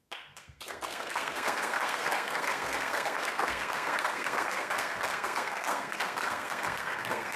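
Audience applauding: after a moment of near silence, many hands start clapping suddenly about half a second in and keep up a steady, dense applause.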